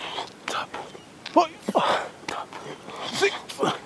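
Breathy exertion sounds from a man doing push-ups: hard, irregular exhalations several times a second, with a short voiced grunt about one and a half seconds in.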